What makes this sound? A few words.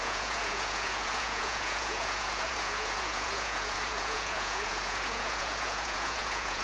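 audience applause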